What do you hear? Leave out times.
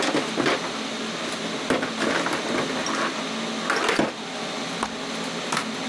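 Irregular knocks, clicks and clatters of hard objects and tools being handled and set down while rummaging, over a steady low hum.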